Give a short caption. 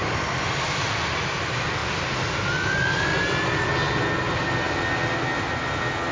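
Jet engines of a taxiing Airbus A340-300, its four CFM56 turbofans at low power: a steady whine and rumble.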